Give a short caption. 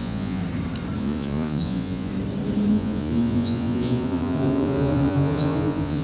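Outdoor insect chorus: a steady high-pitched insect drone.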